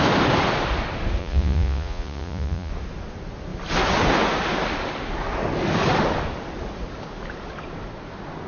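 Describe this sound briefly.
Small waves breaking and washing up the sand at the water's edge: four surges of surf, each starting suddenly and fading away as the water runs up the beach.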